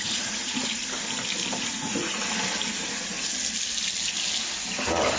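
Kitchen faucet running steadily into a stainless-steel sink, the stream splashing over hands and wet fur as a soapy monkey is rinsed.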